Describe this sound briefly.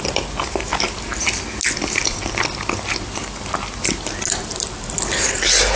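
Close-up sounds of a person biting into and chewing a khinkali dumpling, with wet mouth noises and scattered sharp clicks.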